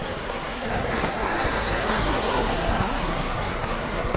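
Wet city street noise: a steady hiss of rain and traffic, with a vehicle's tyres swishing past on the wet road, swelling to a peak about one and a half seconds in and fading.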